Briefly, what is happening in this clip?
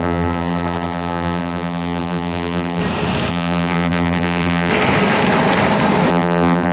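An all-wheel-drive Hyundai Ioniq 5 electric car driving past on a tarmac road: tyre and road noise that swells and fades as it approaches and passes, with a faint high whine over it and no engine sound.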